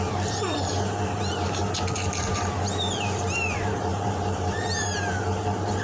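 Young kittens mewing repeatedly in thin, high-pitched calls, several in quick runs, over a steady low hum.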